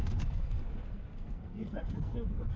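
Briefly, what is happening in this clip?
Wind rushing on the microphone over the sound of a small boat trolling through waves.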